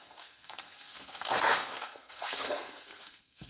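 A nylon garment folder being unfolded: fabric rustling, with a short tearing rasp about one and a half seconds in as a Velcro-closed flap is pulled open, then a softer swish of fabric.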